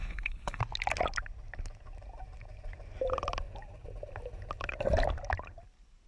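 Lake water splashing and gurgling in several surges as a hand-held fish is lowered into it and released, partly heard with the microphone under water. It goes quieter near the end.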